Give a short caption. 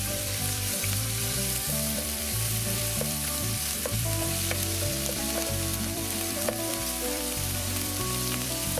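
Diced chicken tenderloin stir-frying in sesame oil in a frying pan.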